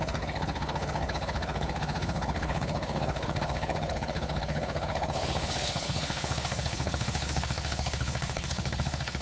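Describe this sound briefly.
Engine of a mobile circular sawmill running steadily under load while the saw blade rips lengthwise through a petai log.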